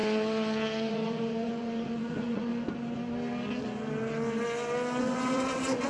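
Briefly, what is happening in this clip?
Racing touring-car engines at high revs, the pitch climbing steadily through each gear and dropping sharply at each upshift, several times over.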